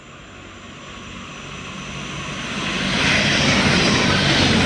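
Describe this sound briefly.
DSB passenger train approaching and passing at speed.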